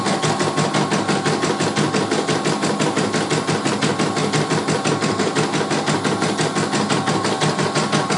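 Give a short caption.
CNY E900 computerized embroidery machine stitching a design: rapid, even needle strokes over a steady motor hum.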